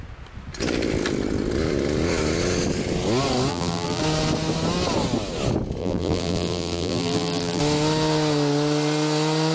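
Chainsaw cutting through a fallen log. The engine pitch wavers and sags as the chain works through the wood, drops briefly a little past halfway, then rises and holds high and steady.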